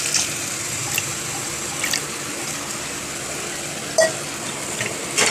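Water poured into a hot pan of thick tomato masala with green peas, the pan hissing steadily as it simmers. A spatula clicks against the pan a few times, sharpest about four and five and a half seconds in.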